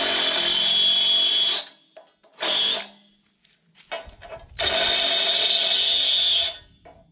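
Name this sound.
cordless drill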